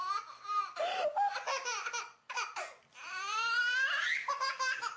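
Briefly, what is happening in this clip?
A baby laughing hard and high-pitched, in several long runs of rapid laugh pulses with short catches of breath between them.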